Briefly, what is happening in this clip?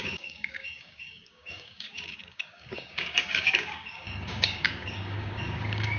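Eggs being cracked on the rim of a glass bowl, with faint shell cracks and taps.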